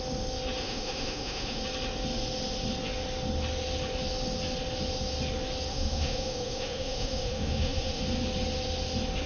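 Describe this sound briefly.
Gravity-feed airbrush spraying paint in a steady hiss.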